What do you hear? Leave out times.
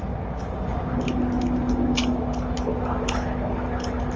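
A screwdriver clicking and scraping on the terminal screws and plastic housing of a Siemens motor protection circuit breaker (MPCB).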